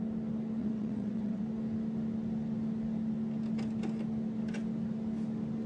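Steady machine hum at one unchanging pitch, with a few light clicks about three and a half to four and a half seconds in as the golf cart's leaf-spring bracket is handled and fitted.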